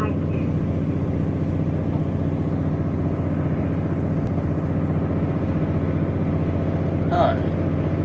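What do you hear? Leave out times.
Train running, heard inside the passenger carriage.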